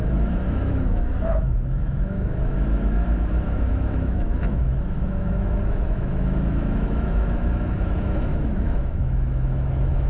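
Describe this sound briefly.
Toyota LandCruiser 70 Series' 4.5-litre turbo-diesel V8 heard from inside the cabin, pulling hard under acceleration with the pitch stepping at gear changes.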